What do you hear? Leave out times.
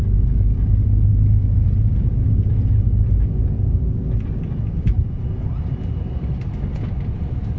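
Small airliner's cabin during the takeoff roll.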